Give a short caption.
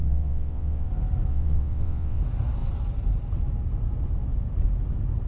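Car driving at moderate speed: a steady, deep rumble of engine and road noise picked up by a car-mounted camera, with a few faint sharp clicks along the way.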